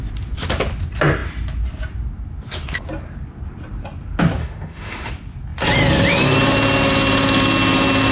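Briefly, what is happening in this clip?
A handheld power tool cutting out the spot welds of a rusted truck rocker panel.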